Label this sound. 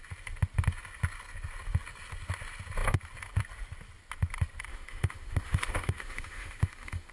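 skis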